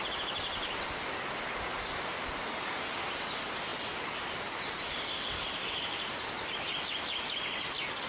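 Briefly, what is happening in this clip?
Outdoor countryside ambience: a steady hiss of open air.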